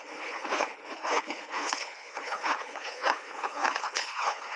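Block ice coated with milk powder being chewed, with a run of sharp, crisp crunches about twice a second.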